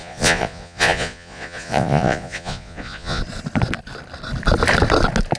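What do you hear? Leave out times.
Twigs and dry brush snapping and rustling as they are pulled aside by hand, with many sharp cracks.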